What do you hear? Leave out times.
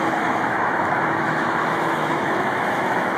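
Steady rush of freeway traffic passing close by: tyres and engines of cars and trucks blending into one continuous noise, with a faint engine drone held through most of it.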